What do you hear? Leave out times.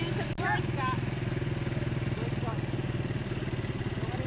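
Small youth quad ATV engines running on sand, their revs rising and falling as the riders throttle.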